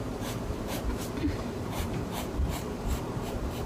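Wooden graphite pencil scratching across paper in short, repeated strokes, about three a second, with a soft bump about one and a half seconds in.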